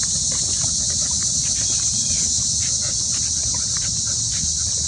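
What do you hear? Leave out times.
Dalmatian walking in a dog wheelchair on pavement: many light irregular taps of paws and steps, with the dog panting, over a steady high-pitched hiss.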